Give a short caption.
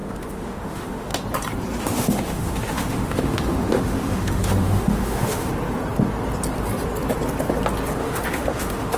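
Alaskan Malamute eating small bits of chicken nugget off a laminate floor: chewing and snuffling, with scattered sharp clicks and taps.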